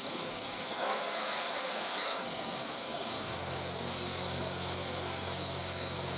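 Compressed air from an external line hissing steadily out of a Parkside PPSK40A1 plasma cutter's torch. It comes on suddenly and keeps flowing, because the gun's trigger does not control external air. A low hum joins about three and a half seconds in.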